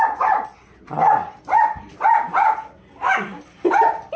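A small dog barking repeatedly in short, sharp barks, about two a second, while playing with another dog.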